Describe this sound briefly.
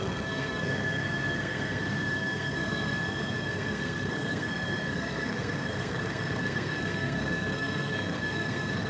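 Cabin noise of a Bell 206 helicopter in flight: its Allison 250 turboshaft and rotor drivetrain running steadily, a high whine over a dense rumble.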